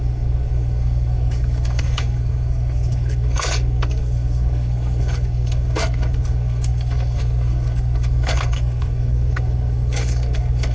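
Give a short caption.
Scattered light metallic clicks and taps.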